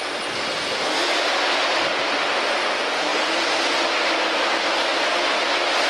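Steady rushing noise with faint wavering hum tones in it, getting a little louder about a second in.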